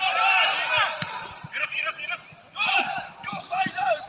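Voices calling and shouting across a football pitch, too distant to make out words, with a few short dull thuds of the ball being kicked.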